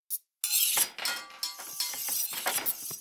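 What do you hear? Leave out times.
Dense, continuous clatter of hundreds of overlapping metal clangs, knife clinks and wooden thuds, scattered at random moments to form the din of a massed sword-and-shield battle. It is built from a few impact samples multiplied across 500 sound particles with random delays.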